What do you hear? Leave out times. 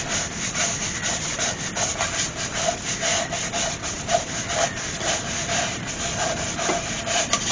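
A hand rubbing sanding sealer into the smooth surface of an ash bowl on the lathe: a quiet, continuous, scratchy rubbing of skin on wood. A faint steady hum sits underneath.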